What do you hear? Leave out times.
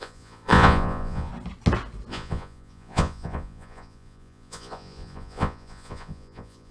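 Hands rummaging through a blue plastic storage bin of small craft items.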